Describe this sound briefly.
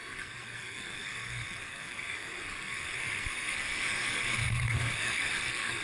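Class V whitewater rapid rushing and churning around a kayak, a steady hiss of fast water.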